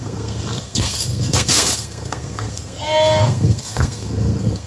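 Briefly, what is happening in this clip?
Domestic cat purring in a low, steady rumble while kneading denim.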